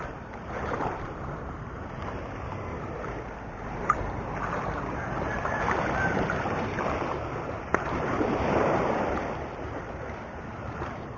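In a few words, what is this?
waves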